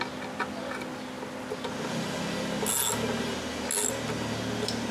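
Socket ratchet working the compressor-housing bolts of a turbocharger. There are a few light metal clicks at first, then two short bursts of rapid ratchet clicking about a second apart.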